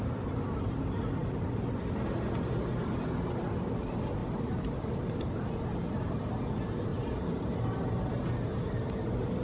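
Steady low hum of distant city traffic, an even rumble with no distinct events.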